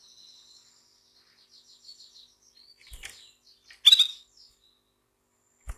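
Female canary twittering faintly in high trills, then giving one loud, sharp call about halfway through and a shorter call near the end: the female's calling that draws a male. Two dull knocks come as the bird hops about the cage.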